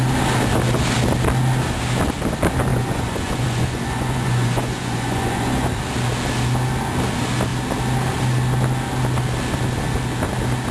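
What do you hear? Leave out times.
Three Mercury Verado outboard motors running steadily at cruising speed, a constant low drone, with wind buffeting the microphone and the rush of water from the wake.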